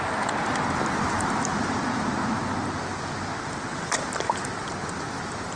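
Steady low background rumble, with one sharp click a little past halfway and a couple of fainter clicks after it.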